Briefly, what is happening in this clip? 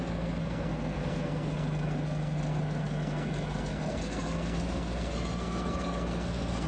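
Diesel switcher locomotive's engine running with a steady low drone as it moves a train slowly past, its pitch stepping down and back up a few times, and dropping a little when the cars behind it pass.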